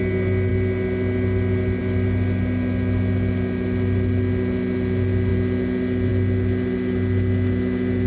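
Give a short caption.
Flashforge Dreamer NX 3D printer's Z-axis stepper motor lowering the build plate: a steady hum made of several held tones.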